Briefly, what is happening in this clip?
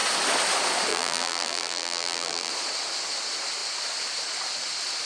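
Sea waves washing in among rocks: a steady rush of water that swells several times as waves come in.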